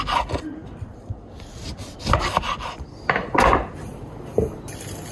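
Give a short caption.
Knife cutting tangerines and a lemon on a wooden cutting board: irregular sharp knocks of the blade on the board, with rubbing and handling of the fruit and peel between them.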